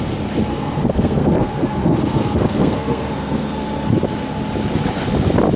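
Wind buffeting the microphone over the rush and irregular splashing of choppy sea water along the hull of a sailboat under way.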